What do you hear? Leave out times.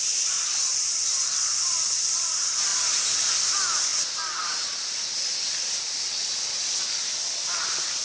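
A group of azure-winged magpies calling in short, harsh, repeated notes, over a steady high hiss.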